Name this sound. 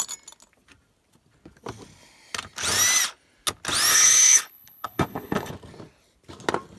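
power drill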